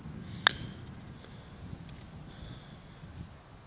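A single sharp click of a Scotty Cameron Newport 2 putter striking a golf ball, less than a second in, over steady low wind noise on the microphone.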